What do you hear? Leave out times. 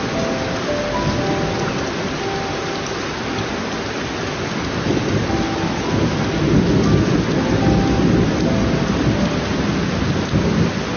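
Steady rain with thunder rumbling.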